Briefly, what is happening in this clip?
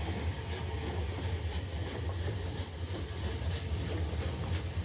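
OO gauge model steam locomotive (a Bulleid light pacific) running on track: a steady low motor hum with the wheels clicking over rail joints and pointwork.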